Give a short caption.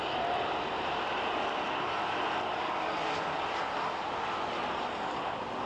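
A field of dirt-track stock cars racing together, their engines making a steady combined drone whose pitches rise and fall as cars run through the turns and down the straights.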